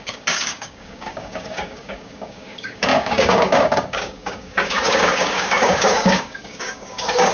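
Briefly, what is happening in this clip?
Stainless steel stockpot and metal utensils clattering.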